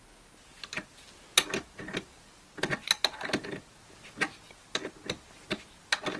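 Irregular metallic clicks and clinks from the chrome multi-socket head of a 48-in-1 socket wrench being turned over and handled in the hands. The clicks start about half a second in and come in small clusters.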